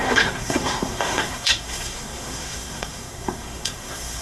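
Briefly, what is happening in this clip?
Scattered light knocks and clicks of cardboard and plastic being handled.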